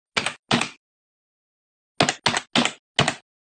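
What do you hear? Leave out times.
Computer keyboard keystrokes typing a word.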